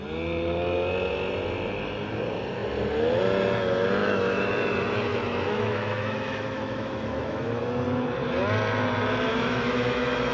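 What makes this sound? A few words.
racing boat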